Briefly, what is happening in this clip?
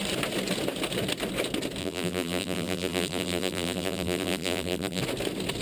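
Hail and heavy rain drumming on a car's roof and windscreen, heard from inside the cabin as a loud, dense, continuous patter of small impacts.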